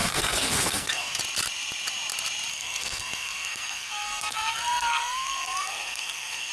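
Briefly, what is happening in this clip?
Steel tube and locking-pliers clamps being handled on a sheet-steel welding table.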